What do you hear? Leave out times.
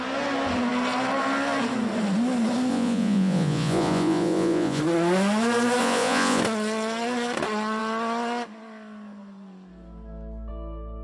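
Osella PA9/90 sports-prototype race car engine at high revs, its pitch climbing and dropping again and again as the driver accelerates and brakes through the slalom chicanes, with tyres squealing.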